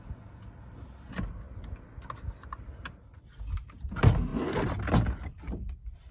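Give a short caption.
Rustling and scattered clicks from a wire dog crate, its towel cover and its bedding being handled and shifted.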